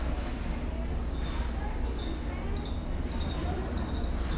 Got into Walmart from the parking and walked around inside.
I made this recording on july 15th, 2022, at 12:59 p.m.
I used a Tascam DR-05X with its built-in microphones and a Tascam WS-11 windshield.
Original Recording:
Type: Stereo
Entrando a Walmart desde el estacionamiento y caminando adentro.
Esta grabación la hice el 15 de julio 2022 a las 12:59 horas.
Guanajuato, México